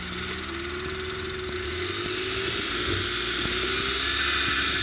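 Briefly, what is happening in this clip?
ATV engine idling steadily while stopped, with scattered faint ticks.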